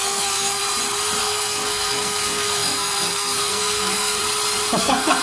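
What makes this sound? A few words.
spiral slicer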